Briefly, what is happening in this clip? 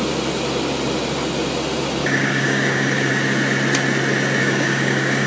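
Lockheed AC-130 gunship's four Allison T56 turboprop engines and propellers running.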